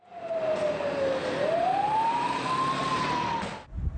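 A siren wailing over loud street noise: its pitch falls slowly, then rises and levels off. It cuts off suddenly near the end.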